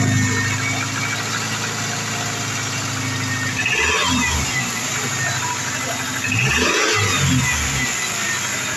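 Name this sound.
car engine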